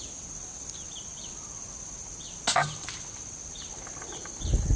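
A single sharp crack of an air rifle firing a pellet, a little under three seconds in. Near the end a low rumble follows for about half a second.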